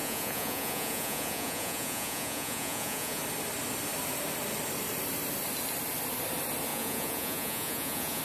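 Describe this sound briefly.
TIG welding arc burning steadily on 316 stainless steel pipe: a continuous, even hiss with no breaks.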